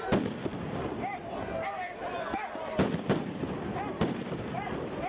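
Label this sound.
fireworks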